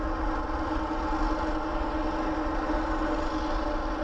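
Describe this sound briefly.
Boeing 787-9 Dreamliner's Rolls-Royce Trent 1000 jet engines at takeoff power as the airliner rolls and climbs away: a loud, steady rumble with a held tone.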